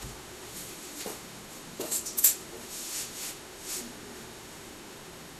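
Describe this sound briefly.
Light metallic clicks and taps as a small copper fitting is handled against the tip of an aluminium cone.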